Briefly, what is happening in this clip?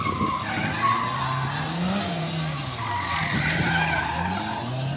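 Citroen Saxo VTS rally car driven hard through a cone slalom: the engine revs up and falls back again and again as it is driven through the turns, while the tyres squeal repeatedly.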